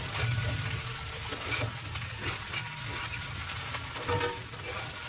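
Noodles stir-frying in a wok: a steady sizzle with a metal spatula scraping and clanking against the pan, and one sharper ringing clank about three and a half seconds in.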